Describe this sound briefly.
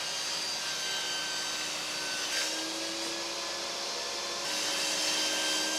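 Table saw running and ripping a sheet of plywood: a steady motor whine with the hiss of the blade through the wood, changing abruptly a few times.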